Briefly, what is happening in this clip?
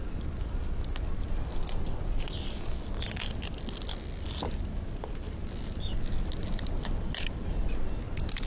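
Bamboo shoots being prepared by hand for cooking: irregular tearing and scraping with scattered sharp clicks.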